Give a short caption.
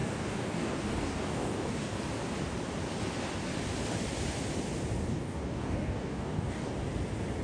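Ocean surf breaking on a sandy beach.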